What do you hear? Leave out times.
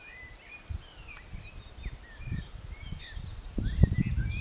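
Several birds singing in short chirps and trills.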